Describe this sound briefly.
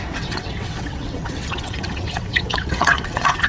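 Water splashing and dripping in a stainless steel bowl as hands wash tomatoes and green onions.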